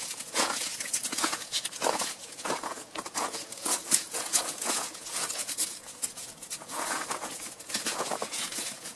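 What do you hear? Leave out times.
Footsteps crunching in trampled snow: a quick, irregular run of crackling steps.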